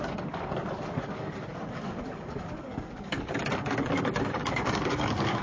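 Metal prayer wheels turning on their spindles: a continuous rumbling rattle with many small clicks.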